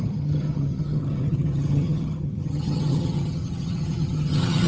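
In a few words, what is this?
truck engine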